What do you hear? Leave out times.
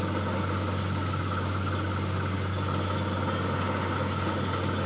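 Borewell drilling rig running steadily, with a strong low engine hum, as water and cuttings are blown out of the bore.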